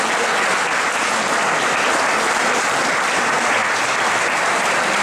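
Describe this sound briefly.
Audience applauding, a long, steady round of clapping.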